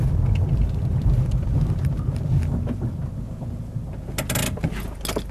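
Car driving, a low rumble that dies away over the second half as the car pulls up, followed by a cluster of sharp clicks and knocks near the end.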